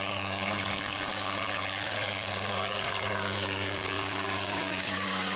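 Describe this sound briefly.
Single-engine propeller plane's piston engine running steadily at low power, heard from the cockpit of an RV-6 homebuilt.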